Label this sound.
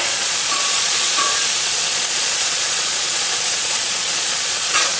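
frying food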